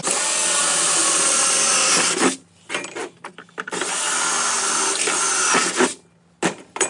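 Cordless drill boring holes through a metal square-tube bracket: two runs of a steady high whine, each a little over two seconds, one per hole, with knocks and clatter of the bar being handled between and after them.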